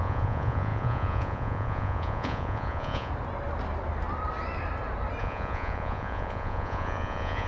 Roswell Rd, Marietta, GA, USA - East Cobb Park: Gazebo
The East Cobb Park recorded from the wooden gazebo by the parking lot. Children playing, people walking around the park, traffic sounds, etc. Recorded with the Tascam dr-100mkiii and a dead cat windscreen.
Georgia, United States of America, February 2020